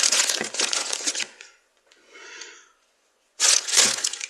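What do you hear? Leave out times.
A thin plastic bag being crumpled and handled, crinkling in bursts.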